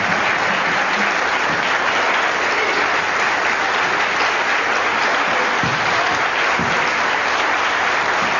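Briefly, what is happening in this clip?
Audience applauding steadily, a long, unbroken round of clapping, with a voice or two calling out through it.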